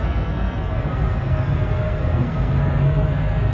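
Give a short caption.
Steady low rumble of city street traffic.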